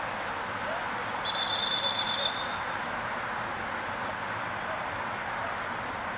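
A referee's whistle blown once, about one and a half seconds in: a high steady tone lasting just over a second, over a steady rush of background noise.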